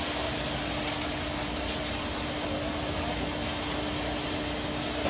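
A boat's engine running steadily with a constant hum, over the rush of churned water alongside the hull.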